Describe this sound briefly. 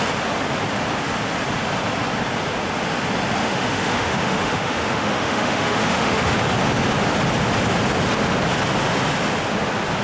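Sea surf breaking and washing over rocks, a steady rushing that swells and eases.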